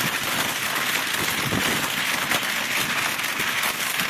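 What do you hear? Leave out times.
Hurricane storm wind and rain: a loud, steady rushing hiss with constant fine crackle, which holds level throughout.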